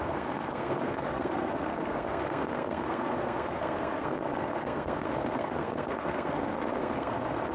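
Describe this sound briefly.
Heavy rain falling.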